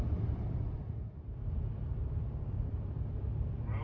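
Steady low rumble of engine and tyre noise inside a vehicle's cabin while driving at highway speed, dipping briefly about a second in.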